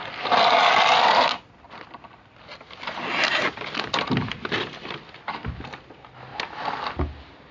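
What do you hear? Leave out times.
Paper model trains handled on a wooden floor: a few light taps.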